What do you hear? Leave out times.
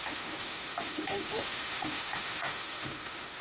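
Onion, garlic and freshly added tomato sizzling in hot oil in a wok, stirred with a wooden spatula that knocks and scrapes against the pan now and then.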